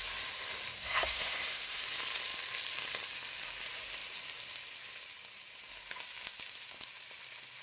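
Raw chicken drumsticks sizzling loudly as they are laid into a hot pot to sear. The sizzle starts abruptly, flares briefly about a second in, then eases slightly.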